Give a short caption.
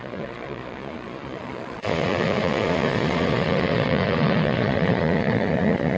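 Road traffic on a city bridge.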